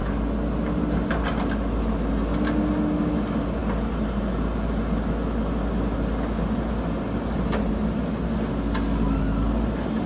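JCB backhoe loader's diesel engine running steadily at a distance, a constant low hum with a deep rumble. A few faint clicks sound now and then.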